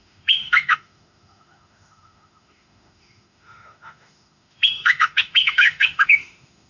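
A bulbul singing, a bird called dok taeng in Thai and merbah lekir in Malay. It gives a short phrase of quick notes about half a second in, then a longer run of rapid notes about five seconds in.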